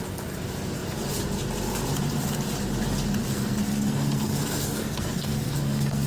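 Plastic snack packets crinkling and rustling as they are pulled off shop shelves, over a low steady hum that grows louder near the end.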